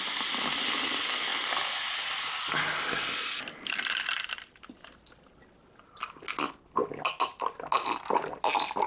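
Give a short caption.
Close-miked slurping of ramyeon broth from a spoon and chewing.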